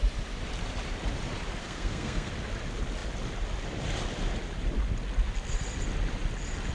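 Wind buffeting the microphone over small waves washing and breaking against shoreline rocks.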